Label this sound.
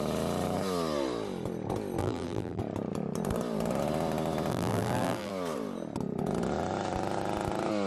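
chainsaw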